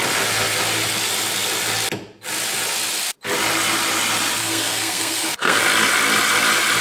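A handheld power tool running in four short runs, about one to two seconds each, stopping sharply between them, as it spins out the 13 mm bolts holding the strut brace.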